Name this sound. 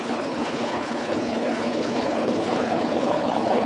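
boat engine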